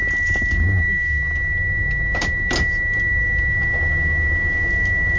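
A few sharp metal clicks as a flat screwdriver pries the Toyota Yaris ignition lock cylinder out of the steering column, its key ring clinking. Underneath are a steady low hum and a constant high-pitched tone.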